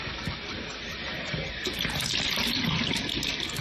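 Cold tap water splashing at a bathroom sink as face wash is rinsed off a face: faint at first, with louder splashes from about two seconds in.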